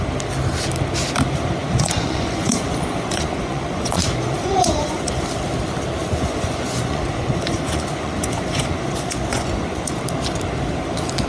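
Hands squishing and stretching thick slime, giving irregular small clicks and pops over a steady low background hum.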